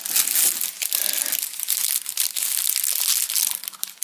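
Irregular crinkling and rustling with many small clicks and knocks, as things are rummaged through and the handheld phone is jostled.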